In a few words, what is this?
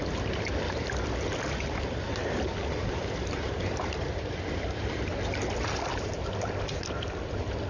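river water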